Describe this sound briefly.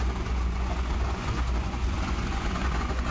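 Off-road race truck engines running steadily at low speed as the trucks roll slowly past, a loud low rumble.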